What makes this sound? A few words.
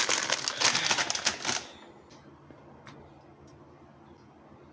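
plastic bag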